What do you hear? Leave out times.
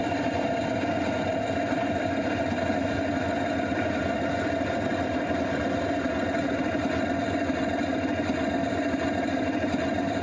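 Small engine of a ride-on miniature railway train running steadily, with a fast even beat and a steady hum.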